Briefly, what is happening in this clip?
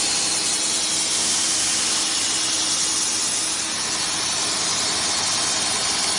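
Automatic abrasive belt grinding machine running, its sanding belt grinding the welded seam of a stainless steel kitchen sink: a loud, steady, hissing grind.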